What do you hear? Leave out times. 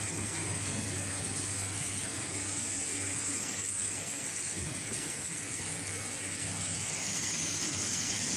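Spout-pouch liquid rotary packing machine running: a steady mechanical hum under a high, continuous hiss, with a few short, louder hisses.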